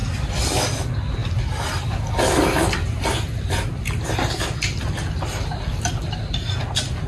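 Eating at a table: spoons and chopsticks scraping and clicking now and then against bowls, over a steady low rumble.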